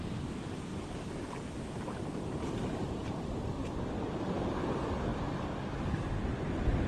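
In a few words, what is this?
ocean waves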